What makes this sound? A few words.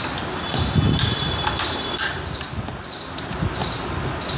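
cricket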